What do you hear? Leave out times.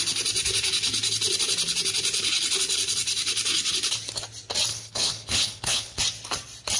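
Sandpaper rubbed by hand over a small rusty steel pistol part, scouring off the rust.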